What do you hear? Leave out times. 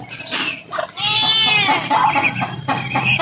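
Poultry calling.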